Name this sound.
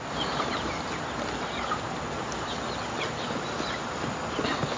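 chicken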